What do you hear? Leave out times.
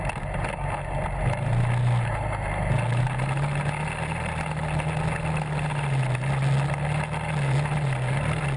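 Quad (ATV) engine running under way, its note rising and falling repeatedly as the throttle is worked over the trail.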